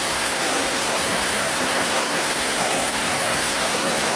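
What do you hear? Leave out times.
Small cascading waterfall on a forest stream: a steady, loud rush of water over rocks.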